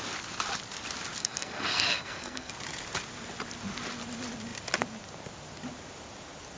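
Dry twigs rustling and snapping as they are laid by hand onto a freshly lit tinder fire, with scattered light clicks and crackles.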